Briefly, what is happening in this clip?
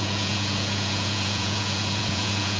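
Electric petrol pump on an aviation fuel tanker running with a steady hum while it pumps fuel through the hose into a light aircraft's wing tank.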